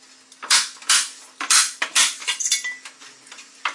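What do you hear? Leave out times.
Metal drywall corner bead being fixed to an outside corner.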